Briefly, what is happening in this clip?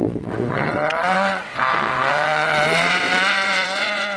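Rally car engines held at high revs as cars run a dirt stage.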